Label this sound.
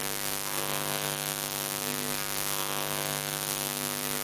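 electrical hum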